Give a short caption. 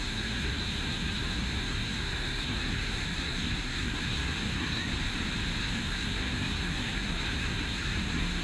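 Single-engine float plane in flight, heard from a camera mounted outside on its fuselage: a steady engine and propeller drone mixed with heavy wind rush on the microphone, unchanging throughout.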